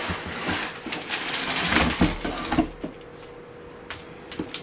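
Bubble-wrapped package being pulled out of a cardboard shipping box: cardboard rustling and scraping with a few light knocks, dying away about three seconds in.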